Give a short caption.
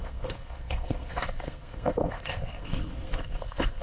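Close-miked chewing of a soft chilled bun.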